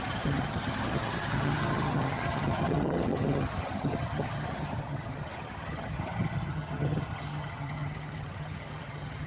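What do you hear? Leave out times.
Fire engine's diesel running as it pulls out and drives off.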